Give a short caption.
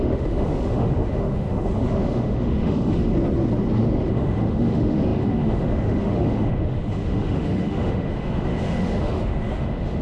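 Bernese Oberland Railway narrow-gauge train running: a steady rumble of wheels on rail with a thin, constant high whine.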